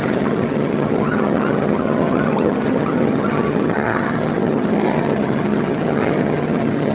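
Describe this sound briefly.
Many motorcycle engines running together at low parade speed, a steady mixed engine drone.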